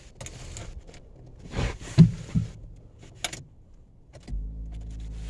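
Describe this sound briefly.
Car key jangling and clicking as it goes into the ignition lock of a Skoda Fabia 1.2 HTP.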